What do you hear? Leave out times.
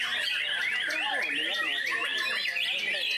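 White-rumped shama (murai batu) singing in a cage: a dense, unbroken stream of rapid, varied whistles and chirps, overlapped by other songbirds competing at a contest ground.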